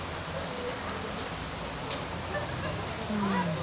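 Steady rain falling, with faint voices of people nearby.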